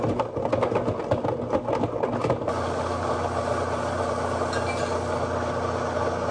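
Countertop blender running at full power on a frozen-peach smoothie. For the first couple of seconds frozen chunks knock and rattle against the jar, then it settles into a steady, even motor whir once the mix is smooth.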